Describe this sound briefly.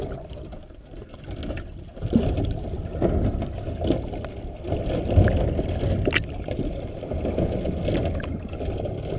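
Muffled low water rumble heard through an action camera's underwater housing, with a few sharp knocks.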